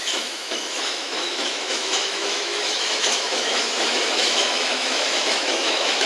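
London Underground Piccadilly line tube train (1973 Stock) moving along the platform, its wheels clacking over the rails, growing steadily louder.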